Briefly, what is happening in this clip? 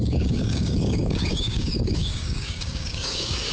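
Vaterra Glamis Uno radio-controlled electric buggy driving around a dirt track, its motor whining and its tyres scrabbling over dirt and grass in bursts, over a steady low rumble.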